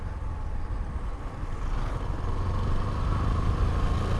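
Motorcycle engine running as the bike rides over a broken, potholed tarmac road, with a heavy, steady low rumble.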